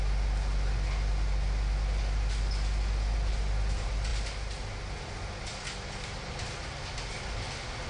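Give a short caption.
Alexander Dennis Enviro500 double-decker bus on the move, heard from its upper deck: a steady low engine and road rumble with light interior rattles.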